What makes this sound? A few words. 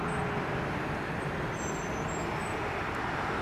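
engine noise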